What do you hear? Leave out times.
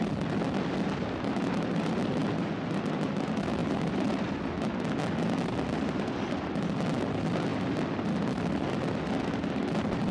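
Aerial fireworks display: shells and crackling stars bursting in a rapid, unbroken barrage, loud and without pauses.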